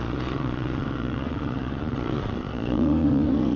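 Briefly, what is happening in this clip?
Off-road motorcycle engine running hard.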